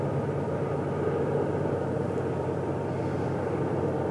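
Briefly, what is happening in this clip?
Distant train rumbling, growing slowly louder as it approaches.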